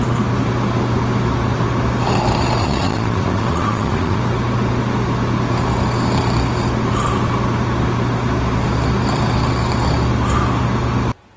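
A steady low hum with room noise, and faint soft sounds about every three seconds.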